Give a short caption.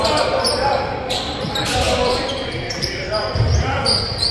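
Basketball bouncing on a hardwood gym floor during play, with players and spectators calling out and the sound echoing round the large gym.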